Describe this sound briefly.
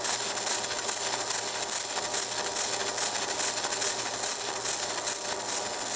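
Fiber laser engraving machine deep-engraving a metal buckle: a steady buzzing hiss over a low hum, its texture changing a few times as the engraving goes on.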